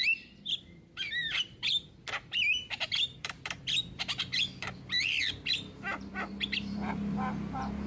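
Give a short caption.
Javan myna (jalak kebo) singing: rapid runs of chattering, clicking notes and short whistles.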